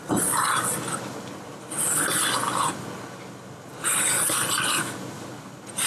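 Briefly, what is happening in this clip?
Silicone spatula scraping around a stainless steel bowl, folding flour into sponge-cake batter.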